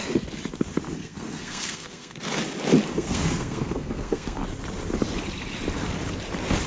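Nylon tent fabric and its stuff sack rustling and crinkling as gloved hands pull the tent out and open it, with scattered small knocks and clicks.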